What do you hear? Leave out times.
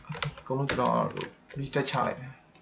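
Typing on a computer keyboard: clusters of keystrokes with pauses between them.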